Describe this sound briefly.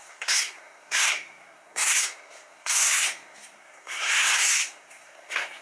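Cleaver blade slicing through a sheet of paper.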